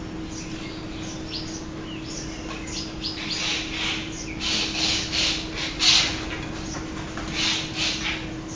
weltvogelpark walsrode, paradieshalle - paradieshalle, september 2010